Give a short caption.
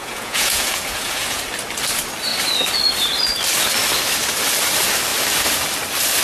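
Footsteps and rustling of leaves and undergrowth as a person pushes through dense forest carrying a large banana leaf, in irregular surges.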